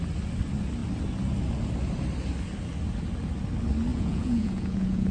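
Low rumble of car engines running, with a steady engine hum that wavers slightly in pitch in the second half.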